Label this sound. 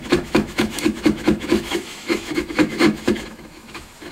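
chisel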